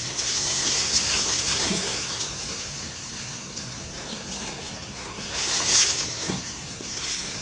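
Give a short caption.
Outdoor ambience: a high hiss that swells and fades several times.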